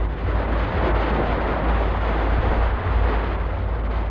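Wind buffeting the microphone on a sailing yacht under way: a steady low rumble over a continuous rush of wind and sea.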